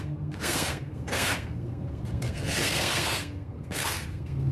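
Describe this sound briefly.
Water jet spraying onto a wet, soapy rug and the floor around it in repeated short hissing bursts, rinsing off the suds, over a low steady hum.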